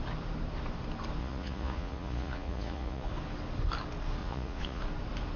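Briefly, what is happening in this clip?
Chewing crunchy raw baby carrots close to a clip-on microphone: many small scattered crunches.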